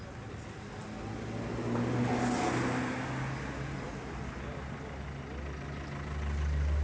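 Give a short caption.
Road traffic running past.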